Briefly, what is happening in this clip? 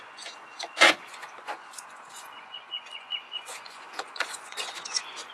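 Scattered clunks, clicks and rattles of hands handling the plastic fan shroud and radiator parts.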